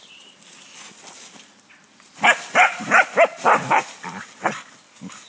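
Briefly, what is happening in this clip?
Dog barking in short, sharp bursts.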